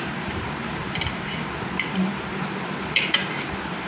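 A steel fork clinking against a ceramic bowl a few times, roughly a second apart, as it turns chicken pieces in a yogurt marinade.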